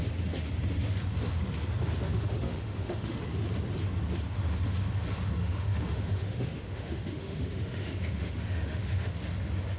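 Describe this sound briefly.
Venice Simplon-Orient-Express passenger coaches rolling past, a low rumble with wheels clattering over the rail joints.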